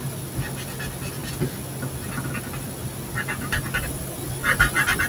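Felt-tip marker drawing short strokes on card stock: faint repeated scratching squeaks, in small clusters that grow busiest near the end.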